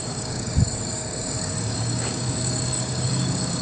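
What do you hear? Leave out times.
A Kabolite RC hydraulic excavator at work: a steady high whine from its electric pump.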